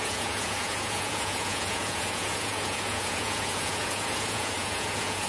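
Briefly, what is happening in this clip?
Steady, even rain-like hiss with no breaks or distinct events.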